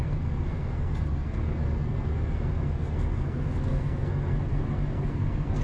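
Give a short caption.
Doosan DL250 wheel loader's diesel engine running steadily, heard from inside the cab, its pitch rising and falling briefly a few times.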